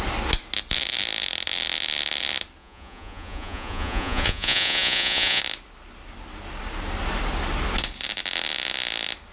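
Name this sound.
welder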